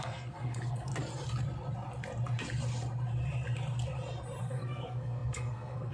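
Metal slotted spatula stirring a thick cream sauce in a stainless steel pan: soft squelching of the sauce with scattered short scrapes and clicks of metal on the pan, over a steady low hum.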